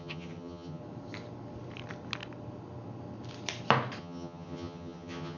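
A plastic prescription pill bottle handled on a desktop: scattered light clicks and rattles, then one louder knock about three and a half seconds in.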